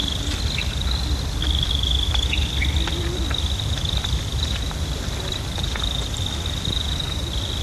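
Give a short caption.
Insects chirring in a steady high-pitched trill broken by short gaps.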